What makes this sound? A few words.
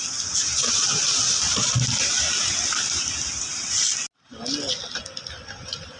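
water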